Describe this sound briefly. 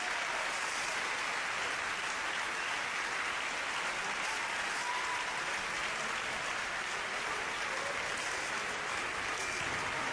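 Large concert-hall audience applauding, breaking out abruptly and keeping up at a steady level.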